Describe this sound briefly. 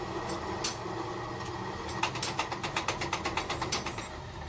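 Belt-driven metal lathe running with a steady low hum.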